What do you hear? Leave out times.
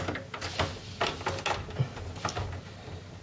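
Hand screwdriver driving a screw into the steel expansion-slot bracket of a Dell Inspiron 546 desktop case to secure a graphics card: a string of irregular metallic clicks and ticks as the tip and screw work against the sheet-metal chassis.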